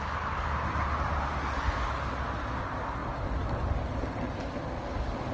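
Wheels rolling fast over a rough asphalt path: a steady, even rumble with a few faint ticks.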